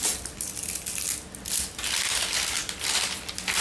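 White packaging being handled, unfolded and torn open by hand, crinkling and rustling in a series of irregular bursts.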